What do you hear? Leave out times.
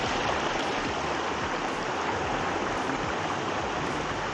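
A small waterfall and stream, water rushing over rocks with a steady hiss.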